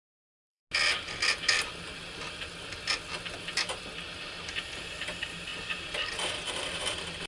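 Baxter robot arms working a knife through a vegetable on a plate: a steady low whir of the arm's joint motors and gears, with scattered sharp clicks and scrapes of the blade and grippers, the loudest cluster of clicks about a second in. The sound starts and stops abruptly.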